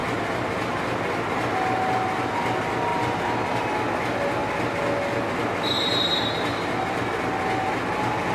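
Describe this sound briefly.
GE U18C (CC 201) diesel-electric locomotive idling at a standstill, its V8 diesel engine running with a steady low drone.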